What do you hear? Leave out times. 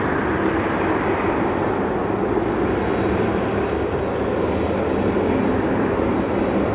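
Steady jet engine noise from an ANA Boeing 767-300 taxiing onto the runway, an even rumble and hiss that neither swells nor fades.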